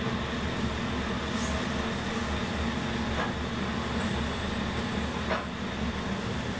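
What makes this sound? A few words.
ship engine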